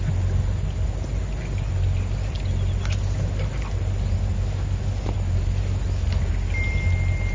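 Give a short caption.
Steady, high-pitched drone of insects chirring around the pond.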